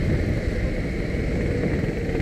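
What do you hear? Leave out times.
Kart engine heard close up from an onboard camera, loud and continuous, its pitch rising and falling as the kart accelerates and lifts off through the corners, over a dense rush of wind noise on the microphone.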